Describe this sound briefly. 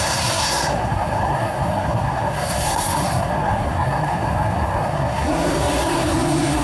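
Electric motors and plastic gearboxes of toy remote-control construction models (an excavator and a dump truck) whirring steadily as they drive and move.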